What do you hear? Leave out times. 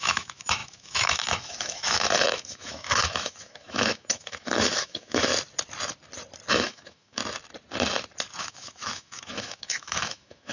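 Hard, crunchy coloured ice being bitten and chewed.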